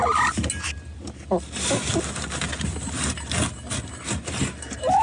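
Hens shifting and rustling in a crowded wooden nesting box, their feathers rubbing against each other and the boards, with small scratching clicks. Near the end a chicken starts a loud, rising call.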